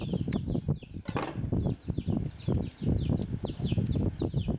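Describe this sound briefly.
Many small birds chirping continuously.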